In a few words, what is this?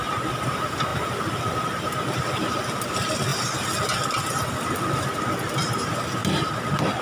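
tongs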